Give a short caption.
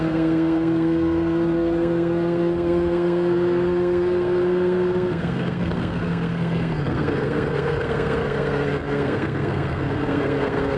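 Honda CB500 Four's air-cooled inline four-cylinder engine running under way at road speed, with wind rush.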